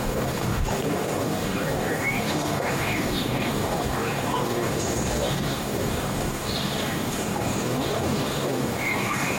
Ukraine / Vinnytsia / project Alley 12,7 / sound #18 / water scooter
27 June 2020, 15:25